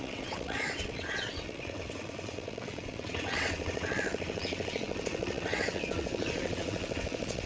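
A boat motor runs steadily with a fast, even pulse, and short bird calls sound over it about half a dozen times.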